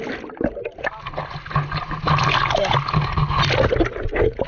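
Muffled water sloshing and gurgling around a GoPro in the water, with irregular splashes and knocks.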